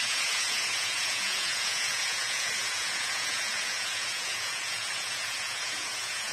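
Diced raw potatoes frying in hot oil in a karahi: a steady sizzle that eases a little as it goes on.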